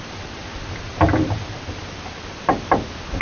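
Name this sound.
glider cockpit knocks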